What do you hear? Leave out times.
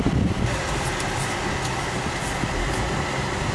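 Heavy thunderstorm rain beating on a car's roof and windscreen, a dense patter of hard drop hits.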